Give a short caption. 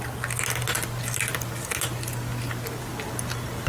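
A cat eating from a ceramic bowl, chewing its food in short spells of crisp clicking crunches with pauses in between.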